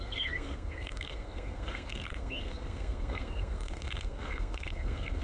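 Crunchy food being bitten and chewed in short, irregular crunches, the loudest a little past two seconds in. A few faint bird chirps and a low, steady outdoor rumble lie underneath.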